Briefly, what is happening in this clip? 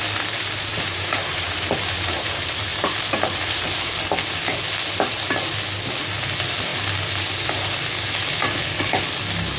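Sliced small bitter gourd frying in oil with onions in a kadai, a steady sizzle.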